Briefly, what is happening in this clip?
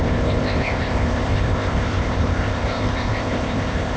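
Heavy diesel truck engine idling steadily.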